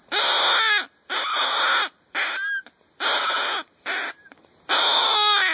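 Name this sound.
predator call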